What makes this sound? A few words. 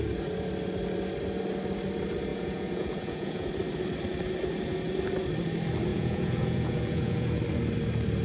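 motorcycle engine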